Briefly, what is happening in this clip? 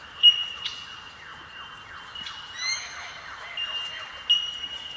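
A chorus of Bell Miners (bellbirds) giving incessant ringing, bell-like 'tink' calls, many birds overlapping into a windchime-like sound.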